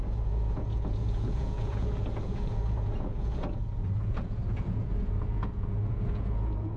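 Bobcat T650 compact track loader's diesel engine running loud and steady, heard from inside the cab, while stone pours out of the tilted bucket with a few sharp knocks of rock striking.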